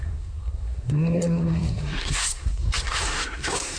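A person's voice holding one drawn-out, level note for about a second, then a few light clicks.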